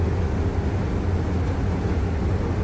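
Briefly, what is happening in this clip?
Diesel engine of a Hino AK3HR Ranger medium bus running steadily with road and tyre noise, heard from inside the cabin: a heavy low drone.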